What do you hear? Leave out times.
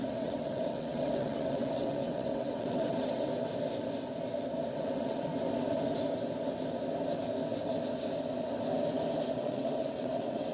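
Homemade drip-feed waste-oil burner running, with a loud, steady roar of forced air and flame.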